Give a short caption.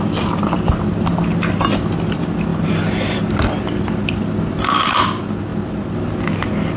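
Close-up eating sounds of a person chewing rice and curry eaten by hand: wet chewing and mouth noises with scattered crunchy bites and sharp clicks. A steady low hum runs underneath.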